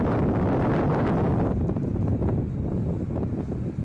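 Wind buffeting the microphone, a loud irregular rumble that eases somewhat after about two seconds.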